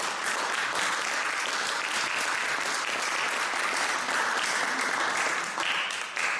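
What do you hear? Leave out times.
Audience applauding.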